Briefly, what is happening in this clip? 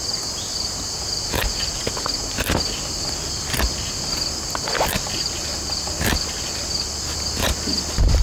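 A steady, high-pitched insect chorus runs throughout, with about a dozen sharp, irregularly spaced wooden knocks and clicks from handling sticks during camp work.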